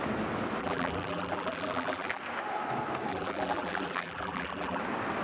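Ice hockey in play in an indoor rink: skates scraping the ice over a steady crowd din, with two sharp clicks about two and four seconds in.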